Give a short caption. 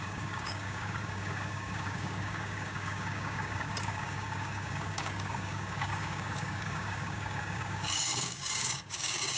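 Turning chisel cutting a spinning wooden spindle on a lathe.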